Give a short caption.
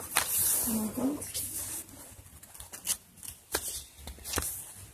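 Pages of a paper sticker book being turned and handled, with light paper rustles and flicks at irregular intervals.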